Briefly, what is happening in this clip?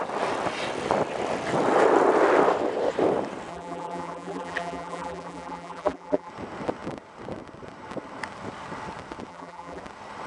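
Wind noise on the microphone while cycling.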